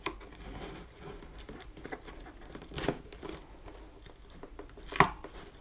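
Scissors working at the packing tape along a cardboard box's seam: faint scraping and rustling, with two louder rasps of the tape tearing, about two and a half seconds in and near the end.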